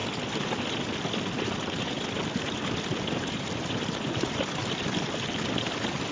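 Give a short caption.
Dense, steady crackling texture of computer-processed ice recordings, sounding like trickling water: sheets of thawing pond ice cracking and breaking, granulated into an electroacoustic sound collage.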